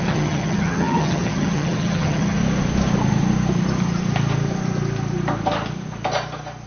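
Rural outdoor ambience: a steady high-pitched insect drone, a few short bird chirps and a low murmur, with a couple of sharp knocks about five and a half seconds in. It all fades out near the end.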